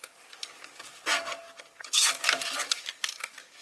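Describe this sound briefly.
Small cardboard retail box being opened and emptied by hand: paper tearing, crinkling and rustling, mixed with sharp clicks and taps.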